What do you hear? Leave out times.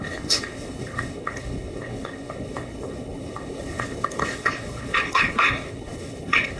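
Paintbrush work on a small wooden birdhouse and a paint plate: faint brushing and scratching with scattered light taps.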